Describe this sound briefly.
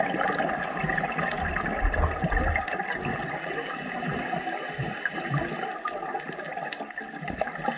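Underwater sound picked up through a camera's waterproof housing.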